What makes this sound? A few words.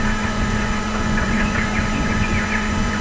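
electrical hum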